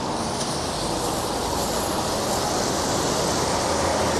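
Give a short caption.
Rainy street ambience.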